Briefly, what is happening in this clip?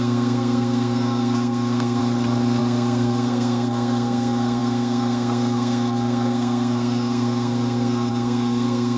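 Strauch Mad Batt'r electric drum carder running at a constant speed, its motor and turning drums giving a steady, even hum while it cards dog hair.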